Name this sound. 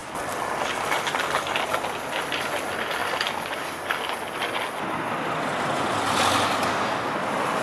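traffic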